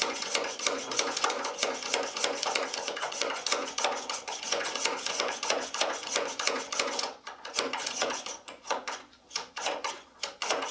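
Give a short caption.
A hand tool worked in quick strokes on a wooden leg vise makes a dense, rapid clicking.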